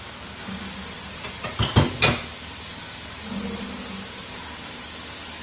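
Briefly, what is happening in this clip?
Mushrooms and meat frying in a pan on high heat: a steady sizzle.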